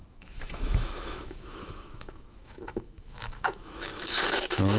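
Protective plastic film being picked at and peeled off a jump starter power bank: faint scratching and handling at first, then a loud tearing hiss that swells over the last second.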